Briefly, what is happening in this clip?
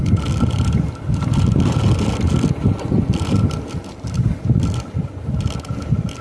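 Wind buffeting the microphone while riding an electric bike at about 13 mph.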